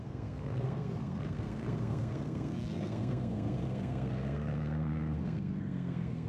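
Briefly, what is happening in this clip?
ATV engines racing, revving up and down over and over.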